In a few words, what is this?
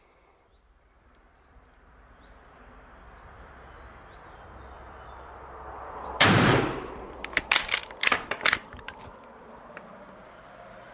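rifle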